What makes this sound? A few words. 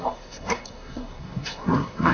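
breathing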